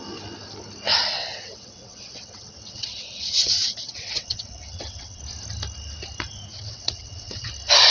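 A person breathing out heavily into a handheld phone's microphone, in short breathy bursts. The loudest comes about seven and a half seconds in. Light handling clicks and a faint steady high insect drone sit underneath.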